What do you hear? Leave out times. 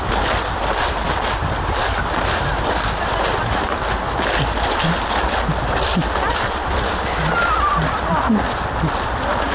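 Steady wind noise on the microphone with irregular rustling, and faint distant voices.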